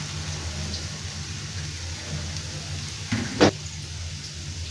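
Chopped cauliflower and tomato frying in oil in a non-stick pan, giving a steady gentle sizzle over a low hum. There is one short sharp knock about three and a half seconds in.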